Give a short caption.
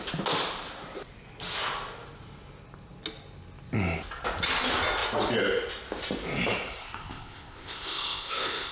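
A weightlifter's grunts and forceful breaths while push-pressing a loaded barbell overhead. A few sharp clanks come from the bar and bumper plates.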